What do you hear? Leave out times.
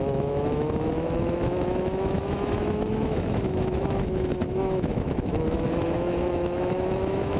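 Mazda MX-5 Miata's four-cylinder engine being driven hard through an autocross course, its revs repeatedly climbing and falling off as the driver accelerates and lifts between cones.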